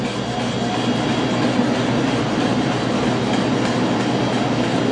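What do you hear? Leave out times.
Imarku 8-inch chef's knife slicing rolled basil into a chiffonade, the blade tapping the cutting board in a quick, steady rhythm of light clicks. A steady low hum runs underneath.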